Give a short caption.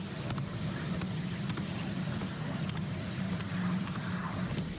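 Ride-on miniature railway train running along its track: a steady low rumble of the carriages with frequent sharp clicks and clacks from the wheels.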